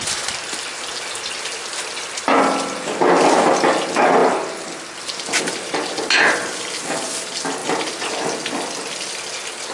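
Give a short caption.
Electric arc welder laying two welds on a steel snow pusher blade.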